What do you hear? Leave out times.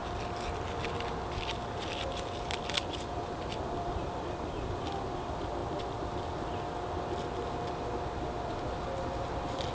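Wilted lemongrass leaves rustling and crackling in the hands as they are folded and bound into bundles, a scatter of short dry crackles over a steady low hum.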